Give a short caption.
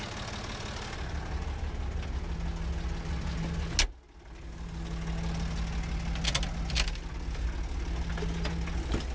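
Erkunt tractor's diesel engine idling steadily.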